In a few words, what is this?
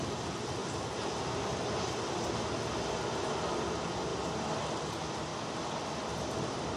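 rain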